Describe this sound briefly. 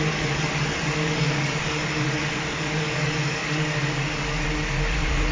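Steady droning hum with a hiss over it, like machinery or ventilation noise, holding a few even tones.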